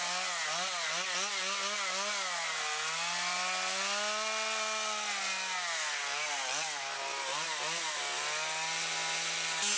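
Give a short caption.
Stihl two-stroke chainsaw running at high revs while carving into a wooden post, its pitch sagging and recovering as the chain bites into the wood.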